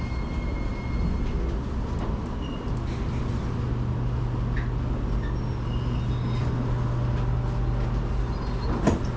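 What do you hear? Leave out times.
Singapore MRT train standing at a station platform, its equipment giving a steady low hum.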